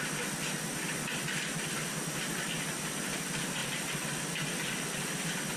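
Budgerigars and lovebirds feeding at their dish: a scattering of faint, short, irregular high clicks from pecking and husking seed, over a steady low background rumble.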